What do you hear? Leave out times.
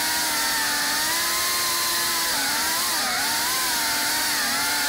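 GEPRC CineLog35 cinewhoop's brushless motors and ducted propellers whining loudly in flight, the pitch rising and falling as the throttle changes.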